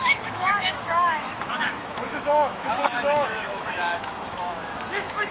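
Several voices shouting and calling out across an open sports field during play, short overlapping calls one after another, with no clear words.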